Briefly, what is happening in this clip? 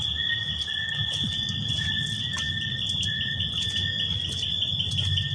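Night insects, crickets among them, trilling steadily at a high pitch.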